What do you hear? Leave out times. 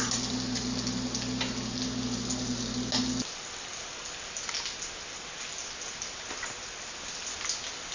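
Chinook salmon fillets frying skin-down in hot oil and butter in a cast-iron pan, a steady sizzle.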